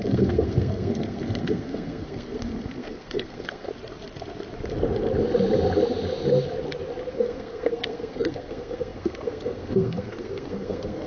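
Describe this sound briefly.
Scuba diver breathing through a regulator underwater.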